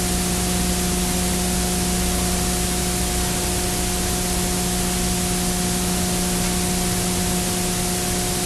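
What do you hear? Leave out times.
Steady hiss with a low electrical hum in the background of the recording, and no audible speech.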